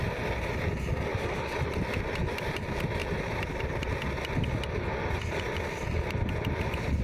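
Primus Multi-Fuel pressurised liquid-fuel camp stove burning steadily with a loud hiss. A few light clicks come through in the middle.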